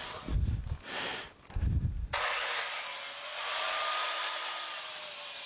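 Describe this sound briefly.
An electric chop saw cutting through a Western Red Cedar 2x6. A few low thumps come first.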